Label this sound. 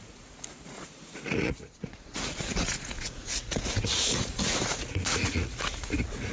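camera handling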